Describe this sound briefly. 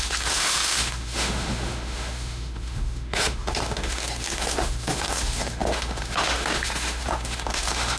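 Foil wrappers of Donruss Elite football card packs crinkling as they are handled, with scattered light clicks and rustles.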